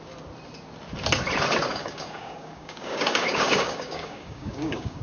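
Recoil starter on a Tecumseh lawnmower engine pulled twice, each pull a whirr of about a second as the engine turns over without catching. The owner takes the failure to start for too little fuel reaching it and goes on to prime it again.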